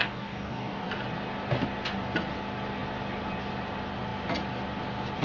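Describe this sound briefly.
A cat rummaging in a low wooden wardrobe shelf and pulling things out onto the floor.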